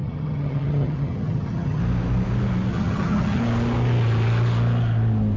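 A four-wheel drive's engine held at high revs as it slides and spins across a muddy dirt clearing, with a rising hiss of tyres spinning and throwing mud. Before that, it starts with a brief stretch of driving noise that cuts off.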